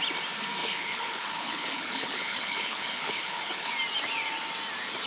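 Birds chirping with short, quick calls over a faint, steady high whine from a tiny model-airplane combustion engine flying far overhead.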